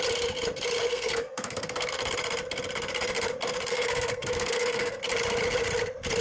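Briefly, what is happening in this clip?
Wood lathe spinning a large wood blank while a gouge cuts it: a steady hum under a rough scraping cutting noise.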